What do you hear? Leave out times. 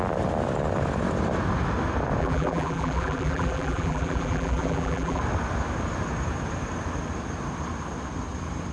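Vehicle driving along a street.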